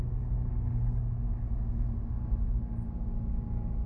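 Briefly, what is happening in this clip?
Inside a moving car: a steady low engine and road rumble.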